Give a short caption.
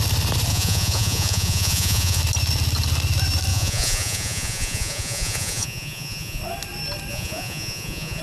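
Pork, okra and green chili skewers sizzling on a wire grill over a charcoal burner, with crackling and a few sharp clicks.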